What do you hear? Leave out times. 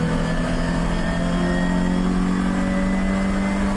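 Onboard sound of a racing MG sports car's engine at full throttle.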